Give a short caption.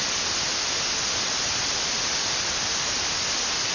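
7-tonne-class liquid rocket engine for the Nuri launch vehicle's third stage firing at steady thrust on a hot-fire test stand: a loud, unchanging rushing hiss.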